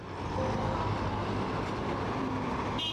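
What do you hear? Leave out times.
City street traffic: engines of jeepneys, cars and motorcycles running steadily.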